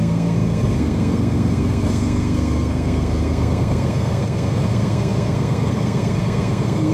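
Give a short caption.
Mercedes-Benz Citaro G articulated bus's diesel engine running steadily, heard from inside the passenger cabin.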